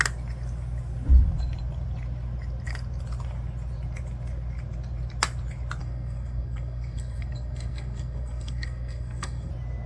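Cat chewing dry kibble: irregular small crunches and clicks over a steady low hum, with one low thump about a second in.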